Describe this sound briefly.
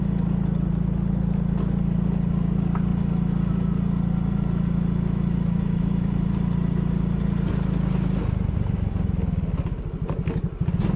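Small motorcycle engine running steadily at low riding speed.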